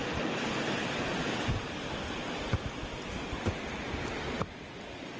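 Steady rushing of flowing river water, with a few light knocks. The rushing drops off sharply near the end.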